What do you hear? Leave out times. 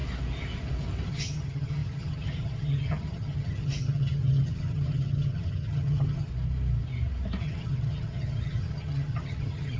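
Wooden spoon stirring undercooked farfalle in a pot of boiling water.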